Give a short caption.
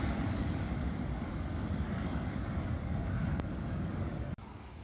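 Jet airliner engines on the runway. A Boeing 737 runs loud at high power and slowly fades.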